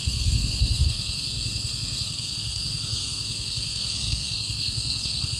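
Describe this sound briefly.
Field insects chirring steadily, with a higher, rapidly pulsed chirp that comes in and out several times.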